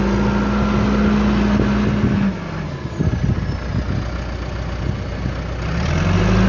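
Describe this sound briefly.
John Deere 310SG backhoe loader's four-cylinder turbo diesel engine running as the machine drives and works its loader.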